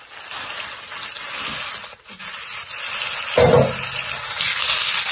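Carrots and onions sizzling in a stainless steel pan while a wooden spatula stirs them. A single sharp knock comes about three seconds in, and the sizzling and stirring grow louder near the end as everything is mixed, then the sound cuts off suddenly.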